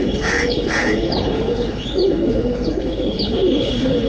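Many domestic pigeons cooing together in a loft, a steady overlapping murmur of low wavering coos. Short, high, falling chirps come several times over the top.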